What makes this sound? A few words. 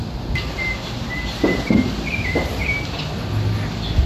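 bird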